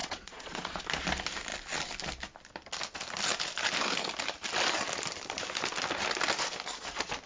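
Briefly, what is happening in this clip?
A paper bag being crumpled and rustled by hand, in long busy stretches that thin out later, with one sharp tap.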